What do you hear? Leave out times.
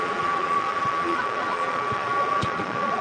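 Steady hum of the air-supported sports dome's blower machinery, with a constant whine, under intermittent shouts and calls from players on the pitch.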